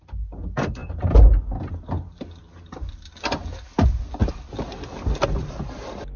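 Driver's door of a Mazda car being opened and someone climbing into the seat: latch clicks, several heavy thumps, the loudest about a second in, and clothing rustling as she settles. Close to the end these give way to a steady low hum inside the car.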